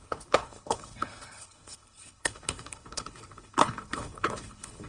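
A wooden spatula stirring and pressing thick halwa in a large metal kadhai: irregular scrapes and soft knocks of wood against the pan, with a few sharper clicks.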